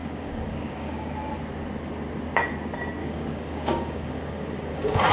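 Over a steady hum, two light clicks, then near the end the recoil starter of a Briggs & Stratton Vanguard overhead-valve engine is pulled and the engine cranks over with a loud, rapid chugging. The engine has just been freed from being seized and is being cranked with its carburetor off.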